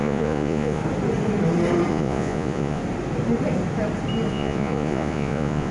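Indistinct murmur of people's voices over a steady background hum in a hall, with a brief high tone about four and a half seconds in.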